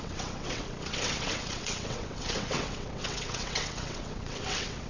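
Irregular crinkling and rustling of plastic sheeting and aluminium foil as a foil-and-tape sculpture armature is handled and shifted on a plastic-covered table, over a steady low hum.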